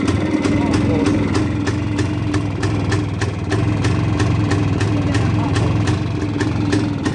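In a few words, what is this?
motorcycle engine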